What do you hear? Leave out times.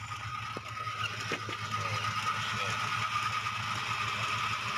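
Suzuki Carreta's 1.0-litre four-cylinder petrol engine idling steadily, heard up close with the engine cover open, running smoothly. A steady high-pitched tone runs over the engine note.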